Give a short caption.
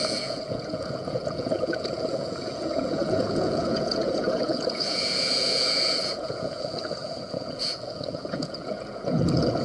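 Open-circuit scuba breathing through a demand regulator underwater: a hiss as the valve delivers air on each inhale.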